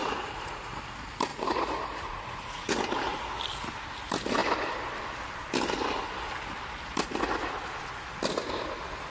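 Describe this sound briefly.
Tennis rally.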